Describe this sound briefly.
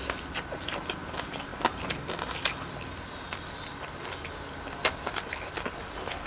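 Close-miked eating sounds of a person chewing chicken and licking his fingers: scattered short clicks and smacks at irregular intervals.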